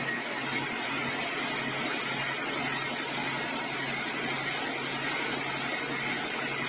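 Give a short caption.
Sawmill vertical band saw running, its motor humming steadily while the blade cuts through bengkirai timber.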